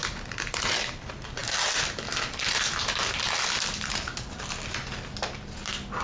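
Foil wrapper of a Magic: The Gathering Double Masters box-topper booster pack crinkling and rustling in irregular bursts as it is torn open and the cards are slid out.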